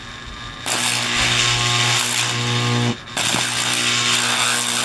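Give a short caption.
Electric arc struck between two rod electrodes held in locking pliers, melting cobalt powder on a firebrick. It makes a loud buzzing crackle over a steady electrical hum.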